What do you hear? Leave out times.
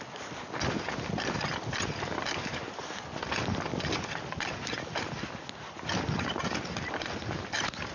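A steel spading fork twisting in and out of loose, compost-dressed garden soil: irregular crunching, scraping and knocking of the tines through the clods, working the compost into the top few inches of the bed.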